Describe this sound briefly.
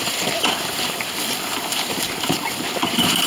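Footsteps of two people and a deer carcass dragged over grassy ground, rustling.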